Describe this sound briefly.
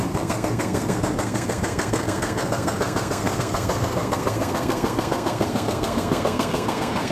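China Railways JS class 2-8-2 steam locomotive working hard, its chimney exhaust beating in a rapid, even rhythm.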